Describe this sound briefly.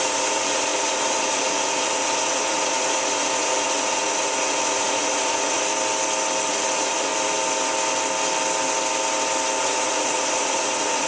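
Miyano BND-34S CNC turning center running a program: a steady machine whine made of several tones over a dense hiss.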